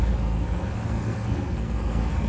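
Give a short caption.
Boat engine idling, a steady low hum.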